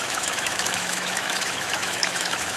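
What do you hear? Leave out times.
Garden pond water trickling and splashing steadily as a small fountain's stream falls onto the pond surface.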